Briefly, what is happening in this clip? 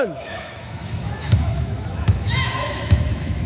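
Basketball being dribbled on a hardwood sports-hall floor during a game, with players' shoes squeaking and young voices calling out, all echoing in the hall.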